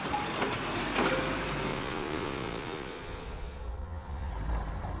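Road traffic rumble from passing cars that swells over the last few seconds, with a short steady tone near the end. Before it comes an outdoor hiss broken by two sharp clicks at about a half and one seconds in.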